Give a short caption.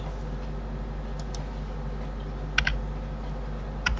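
Sparse, irregular computer keyboard and mouse clicks over a steady low hum.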